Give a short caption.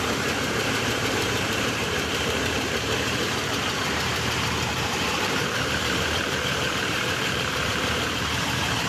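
Freshly rebuilt Toyota Land Cruiser diesel engine idling steadily.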